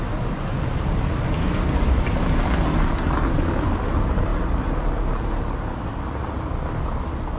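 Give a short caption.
A car driving past on a cobblestone street.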